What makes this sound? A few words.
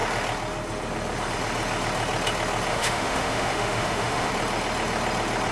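tractor engine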